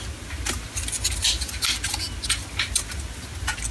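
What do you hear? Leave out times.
Laser-cut wooden tail parts of a model aircraft being fitted together by hand: faint, irregular light clicks and taps as the tongue-and-groove pieces are pushed into each other, over a low steady hum.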